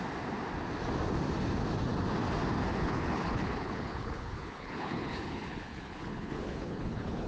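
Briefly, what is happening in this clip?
Small waves breaking in the shallows and foam washing up the sand, with wind buffeting the microphone in a low rumble.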